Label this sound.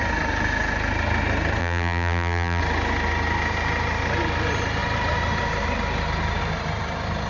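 forklift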